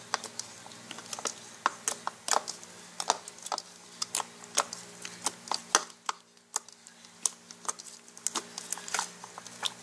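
Sticky slime being kneaded and squeezed by hand in a plastic bowl, making a run of irregular sharp clicks and pops, a few each second, over a steady low hum. The slime has just had activator mixed in and is still sticky.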